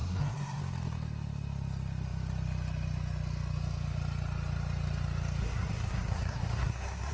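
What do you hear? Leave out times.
ATV engine running hard under load as the machine churns through deep mud.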